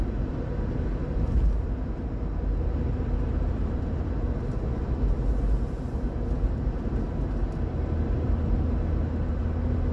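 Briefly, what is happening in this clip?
Steady road noise of a car driving at highway speed, heard from inside the cabin: a low, even rumble of tyres and engine.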